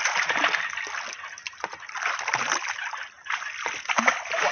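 Live trout splashing and thrashing at the water's surface as they slide off a net into a lake, in a string of irregular splashes.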